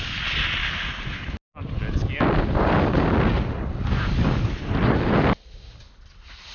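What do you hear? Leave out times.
Skiing downhill filmed on a helmet camera: wind buffeting the microphone and skis hissing and scraping through snow, loudness surging and dropping in uneven waves through the turns.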